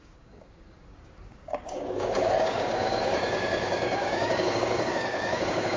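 Wonder Stitch Plus electric sewing machine starting up about two seconds in and running steadily at speed, sewing a zigzag stitch.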